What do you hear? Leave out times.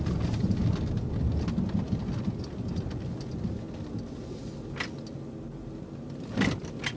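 Police car rolling slowly over a gravel drive and a rough grass field: a low rumble of tyres and suspension that fades as the car slows to a stop.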